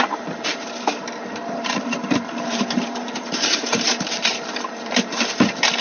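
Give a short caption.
Groceries being put away into a refrigerator and freezer: irregular knocks and clicks of packages, bottles and containers set on shelves and against the door, with rustling packaging, over a steady hum.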